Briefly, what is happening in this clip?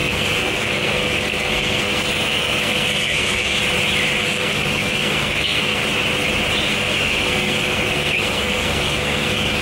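A large flock of five-week-old broiler chickens cheeping in a dense, continuous chatter of many overlapping short chirps, over a steady hum.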